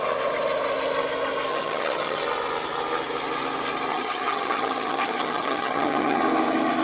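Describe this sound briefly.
Light two-bladed helicopter flying low overhead, its engine and rotor running steadily with a fast, even beat.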